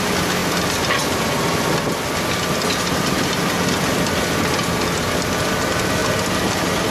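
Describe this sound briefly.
Tractor engine running steadily while pulling a Sumo Versadrill seed drill through stubble, mixed with the even, loud clatter and rustle of the drill's discs, tines and press wheels working the soil.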